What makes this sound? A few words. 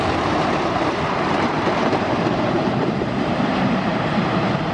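roller coaster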